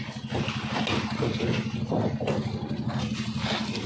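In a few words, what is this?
boat engine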